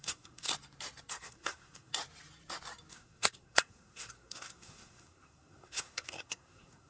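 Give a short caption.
Irregular sharp metallic clicks and knocks of a digging tool striking and scraping hard stone, in quick runs of strokes with short pauses between.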